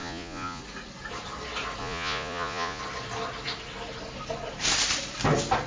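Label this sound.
plastic bag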